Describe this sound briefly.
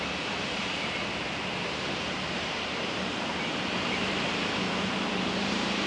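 Jet airliner engines running, a steady rushing noise.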